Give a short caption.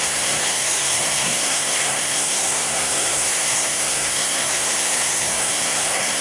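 Oxy-fuel gas torch flame hissing steadily while it heats a piece of steel red-hot for bending.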